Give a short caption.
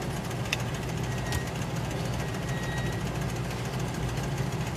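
A coin scraping the coating off a lottery scratch-off ticket on a counter, over a steady low hum.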